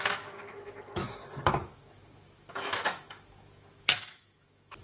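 Rusty steel vise parts clinking and knocking against a stainless-steel saucepan as they are laid into it by hand, about five separate knocks spread over the first four seconds.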